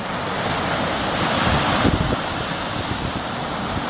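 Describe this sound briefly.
Baltic Sea surf breaking on a sandy beach.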